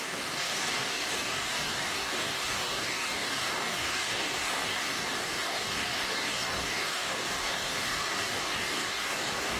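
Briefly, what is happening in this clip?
Engine room of a WWII Liberty ship underway: the triple-expansion steam engine and its auxiliary machinery running, a loud, steady machinery noise with a hiss over it.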